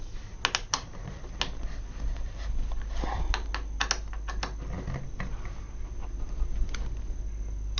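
Irregular small metallic clicks and ticks as a 6 mm T-handle Allen wrench is fitted to and turned in the lever clamp bolts on a motorcycle handlebar, snugging them up, over a steady low hum.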